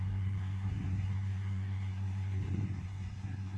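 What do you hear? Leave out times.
Kubota DC70 combine harvester's diesel engine running steadily under harvesting load, a constant low drone.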